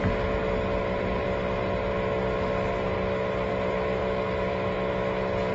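Brel 25 mm 12 V center tilt-and-lift tubular motor in a Roman shade headrail running steadily as it lowers the shade toward its set lower limit: a low, even hum.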